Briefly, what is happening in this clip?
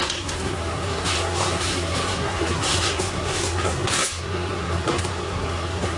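Large kitchen knife cutting a sheet of roasted beef on a plastic cutting board: irregular sharp taps and clicks of the blade against the board over a steady low hum.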